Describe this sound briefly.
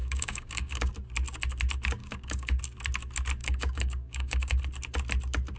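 Keyboard typing.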